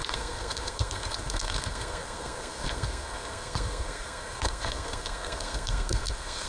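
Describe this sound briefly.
Typing on a computer keyboard: irregular keystroke clicks.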